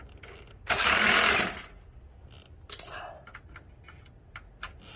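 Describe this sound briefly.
Stanley cordless impact driver running in short bursts as it drives screws in the sheet-metal housing of a fluorescent light fixture.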